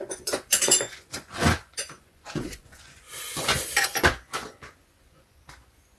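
Irregular metallic clicks, clinks and small knocks of hand tools and small parts being handled on a motorcycle engine, with a brief rustling or rubbing noise about three and a half seconds in.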